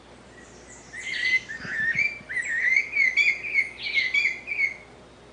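Blue-bellied parrot (sabiá-cica) singing a fast, varied run of whistled notes that rise and fall, starting about half a second in and lasting about four seconds.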